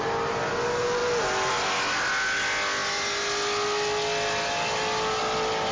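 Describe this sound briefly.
Mercedes CLS55 AMG's supercharged 5.5-litre V8 accelerating hard under full throttle, heard from inside the cabin.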